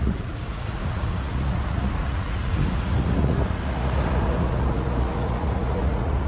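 City traffic running steadily, with wind buffeting the microphone; a faint engine hum comes in about halfway through.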